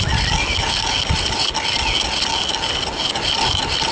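A flat spade bit boring into the end grain of a sawn log round: a rapid, irregular clicking and scraping chatter of the blade cutting wood.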